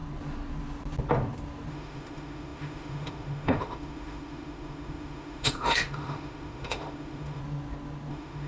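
A metal spoon and containers clinking and knocking lightly against a ceramic mixing bowl and countertop as mustard and mayonnaise are spooned in: about five short knocks a second or two apart, over a faint steady hum.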